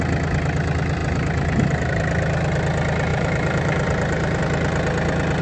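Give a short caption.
Yanmar F24D compact tractor's three-cylinder diesel engine idling steadily.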